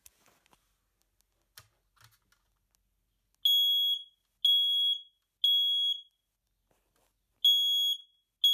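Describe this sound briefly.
Smoke alarm sounding its test after its test button is pressed.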